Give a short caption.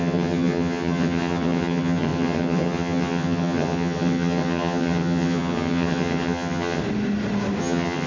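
Train running along the rails, loud and steady.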